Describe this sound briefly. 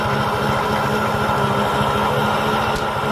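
A small motorcycle engine runs steadily, driving a belt-powered grinding wheel rigged on the bike, while scissors are held against the wheel to sharpen them.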